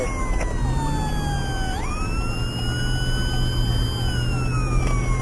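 Police siren wailing: a slowly falling tone that jumps sharply back up about two seconds in and then sinks slowly again, over a steady low hum.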